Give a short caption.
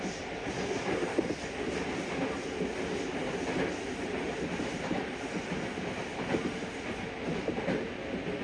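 Yokohama Municipal Subway 3000A electric train running at speed through a tunnel: a steady, loud rumble of wheels on rail.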